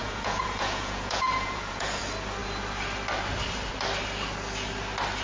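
Writing on a board: faint, irregular sharp taps and ticks, some with a short squeak, over a steady low electrical hum.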